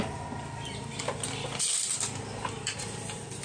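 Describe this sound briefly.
Cordless impact wrench hammering bolts tight as the rebuilt engine is bolted into the motorcycle frame. It runs in bursts of rapid rattling.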